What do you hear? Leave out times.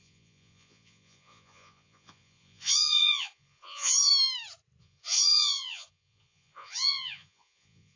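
Newborn kitten crying.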